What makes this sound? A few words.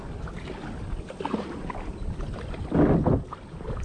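kayak paddle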